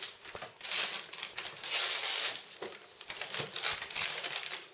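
Gift wrapping paper being torn and crumpled by hand, in several quick rips.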